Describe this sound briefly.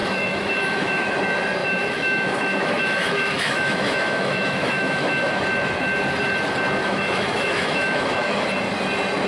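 Union Pacific freight train of empty intermodal well cars rolling past at close range: the loud, steady noise of steel wheels on the rails, with a steady high-pitched ringing squeal from the wheels on top.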